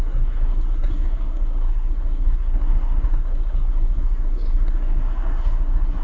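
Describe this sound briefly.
Steady low engine rumble inside a Fiat Fiorino van's cabin, idling in slow traffic.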